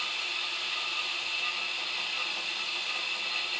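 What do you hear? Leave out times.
Belt grinder grinding the bevels of a laminated steel knife blade: a steady grinding hiss and whine over the running motor.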